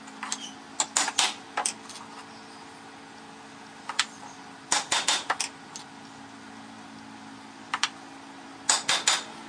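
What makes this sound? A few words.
hammer and punch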